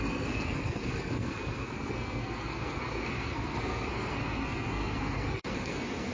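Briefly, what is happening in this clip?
Diesel engine of a large intercity coach running steadily as the bus pulls away at low speed.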